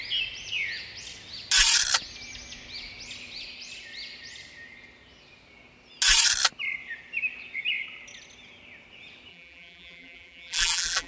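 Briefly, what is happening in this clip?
Many small birds chirping continuously.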